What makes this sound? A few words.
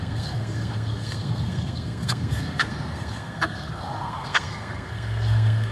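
chicken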